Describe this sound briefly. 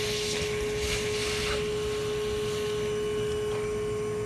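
Cordless bee vacuum (Everything Bee Vac) running steadily with a constant one-pitch motor hum while its hose sucks honey bees off a metal grille. Brief louder rushes of noise come now and then as the nozzle takes in bees.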